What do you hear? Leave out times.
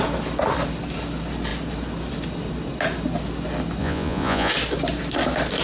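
Instant noodle cup being opened and its contents handled.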